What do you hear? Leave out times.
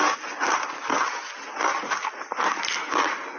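Close-up crunching and chewing of ice chunks coated in milk powder: a dense, irregular run of sharp crunches and cracks as the ice is bitten and broken between the teeth.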